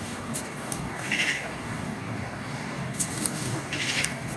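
Kitten mewing twice, two short high calls about two and a half seconds apart, with a few light clicks between.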